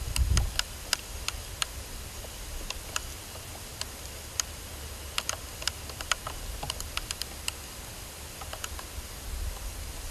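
Scattered, irregular sharp clicks and crackles over a faint hiss, with a low rumble about half a second in and again during the last few seconds.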